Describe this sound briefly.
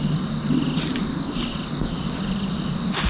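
Night insects trilling steadily, with a few faint scattered ticks.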